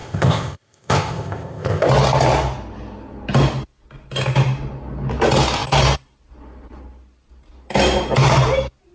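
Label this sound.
plastic balls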